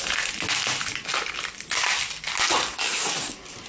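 Crinkling and rustling of the packaging on a rolled diamond-painting canvas as it is opened and unrolled by hand: irregular sharp crackles, with a longer rustle about two and a half seconds in.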